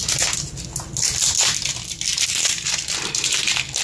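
Wax-paper wrapper of an old trading card pack crinkling and tearing as it is handled and pulled open, in irregular crackles with louder bursts between one and three seconds in.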